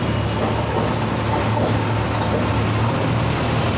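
Tractor diesel engine idling steadily, a low even hum.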